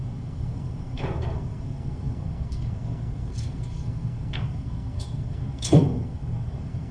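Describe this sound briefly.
A few scattered sharp cracks of .22 Walther GSP target pistols firing at the targets, heard from down by the targets.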